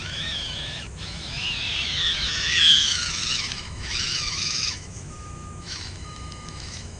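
RC rock crawler's electric motor and gears whining as it crawls through a muddy puddle, the pitch rising and falling with the throttle and loudest about two and a half seconds in. After that the whine drops to a fainter, steadier note in short stretches.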